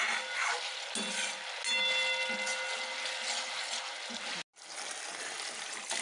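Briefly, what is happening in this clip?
Spice paste (masala) sizzling as it fries in a kadai and is stirred with a spatula.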